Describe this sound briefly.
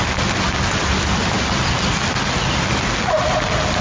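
Light rain falling, a faint even patter with scattered sharp drop ticks.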